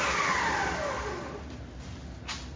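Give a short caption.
Electric mixer whipping egg whites runs steadily with a high whine.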